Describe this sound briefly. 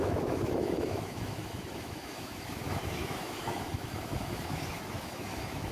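Tropical-storm wind and heavy rain.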